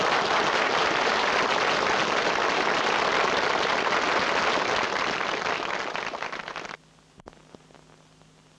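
Theatre audience applauding, cut off abruptly about six and a half seconds in, leaving only a faint low hum.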